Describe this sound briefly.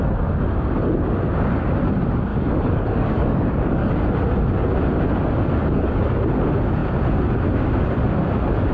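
Car driving steadily along an open road: an even, continuous low rumble of tyres on asphalt and engine.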